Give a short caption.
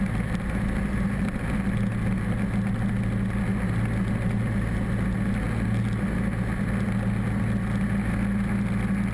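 John Deere D140 lawn tractor engine running steadily at working speed while its snow blower attachment throws snow.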